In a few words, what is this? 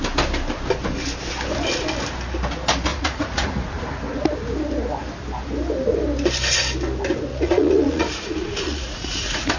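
pigeon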